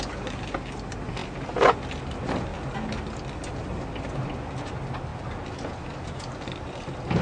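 Car cabin noise from a slowly moving car: a steady low engine and road rumble, with a sharp knock about one and a half seconds in and a softer thump near the end.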